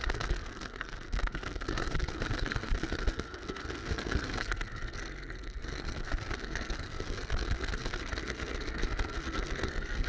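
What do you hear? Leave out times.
Go-kart engine running under throttle, recorded by a camera mounted on the kart with heavy low rumble, its level swelling and easing continually.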